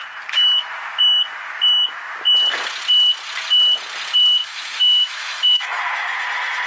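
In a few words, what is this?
wood chipper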